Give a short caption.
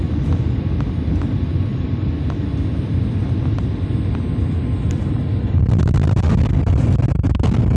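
Boeing 787-8 airliner heard from inside the cabin during landing: a steady rush of engine and air noise on final approach.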